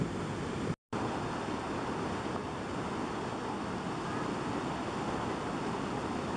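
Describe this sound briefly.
Muddy floodwater of a swollen mountain river rushing over boulders and debris, a loud steady rush of water.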